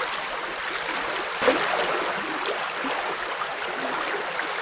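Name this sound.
water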